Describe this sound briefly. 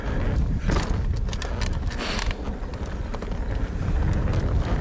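Wind buffeting the action camera's microphone over the rumble and rattle of a Nukeproof Mega 290 mountain bike descending a steep, rough trail, with many short knocks and clicks as it runs over the ground.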